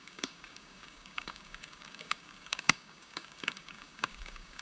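Raindrops tapping on a tarp overhead: irregular sharp ticks, a couple a second, over a faint hiss.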